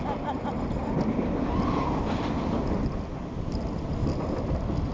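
Bolliger & Mabillard floorless steel roller coaster train running fast through its track elements: a steady roar of wheels on track mixed with heavy wind rushing over a front-seat microphone.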